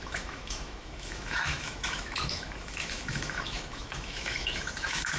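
Hands squashing rough-cut onion in a bowl of salt-water brine: small irregular splashes and drips, the sharpest splash near the end.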